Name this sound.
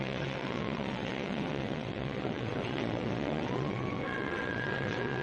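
ship whistle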